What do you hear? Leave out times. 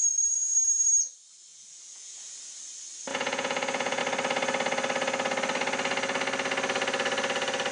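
Model stationary steam engine's boiler whistle blown: a couple of short toots.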